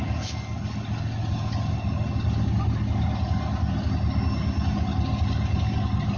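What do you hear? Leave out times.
Union Pacific diesel locomotives' engines running under load as the train pulls slowly away, a steady low drone, with a few brief sharp clicks from the rolling train.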